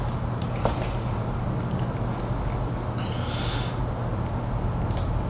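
Steady low electrical hum from the recording setup, with a few sharp computer mouse clicks scattered through it and a short soft breath or rustle about halfway.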